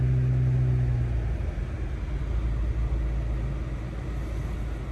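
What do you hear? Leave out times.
Steady low engine and road rumble heard inside a moving car on a snow-covered road.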